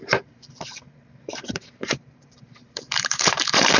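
A few light clicks of trading cards being handled, then, about three seconds in, a loud crinkling rip as a foil trading card pack is torn open.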